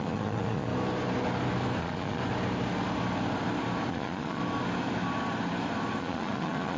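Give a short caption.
A Pierce fire engine's diesel engine runs steadily, with a regular beeping over it for the first part.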